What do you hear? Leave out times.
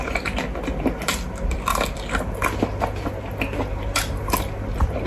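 A person chewing and biting raw seafood up close, with wet mouth sounds and many small scattered clicks.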